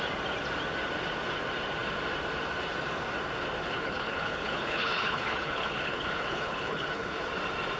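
Machinery of the Hapag-Lloyd container ship Basle Express passing close by: a steady drone with several high whining tones on top. It swells briefly about five seconds in.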